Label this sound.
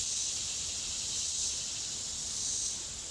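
insects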